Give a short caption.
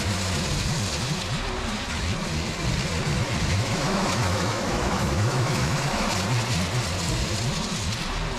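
Petrol walk-behind push mower running steadily while cutting long, dry grass.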